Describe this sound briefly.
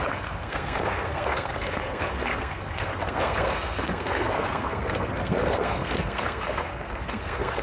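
Sea water splashing and lapping close to the microphone, in irregular small splashes.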